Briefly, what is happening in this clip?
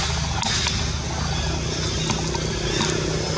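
Steady low rumble of a running motor.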